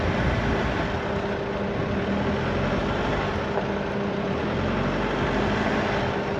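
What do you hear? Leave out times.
SsangYong Rexton Sports pickup's diesel engine running steadily at low speed as it crawls over a dirt crest, with tyres on a rough gravel track.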